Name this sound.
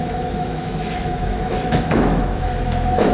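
machinery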